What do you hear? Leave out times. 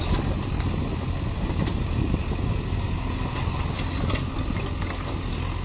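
JCB 3DX backhoe loader's diesel engine running steadily while the backhoe bucket digs into rock.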